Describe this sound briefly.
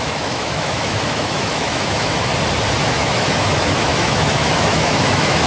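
Water pouring over the rim of a reservoir's bellmouth overflow spillway and falling into its shaft: a steady rush of falling water that grows gradually louder.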